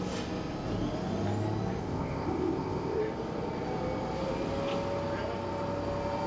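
Heard from inside a 2011 New Flyer D40LFR transit bus with a Cummins ISL9 engine and Allison B400R transmission, accelerating away. A drivetrain whine rises in pitch over a few seconds, then holds steady over the engine's rumble.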